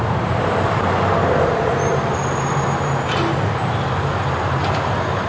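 Front-loader garbage truck's diesel engine running steadily as the truck pulls up to a dumpster, with a thin high squeal from about two to four seconds in.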